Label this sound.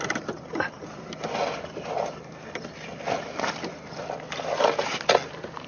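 landing net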